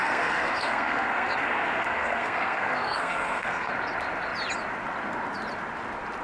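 House sparrows chirping in short, scattered high calls while they feed, over the steady hiss of road traffic that slowly fades away. A single sharp click comes about three seconds in.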